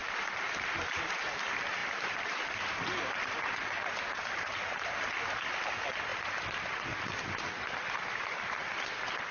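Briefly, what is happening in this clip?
Large audience applauding in a hall.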